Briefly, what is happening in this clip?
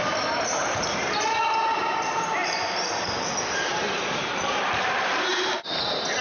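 Basketball game in an echoing sports hall: the ball bouncing on the wooden floor, many short high squeaks of players' shoes, and the voices of players and spectators.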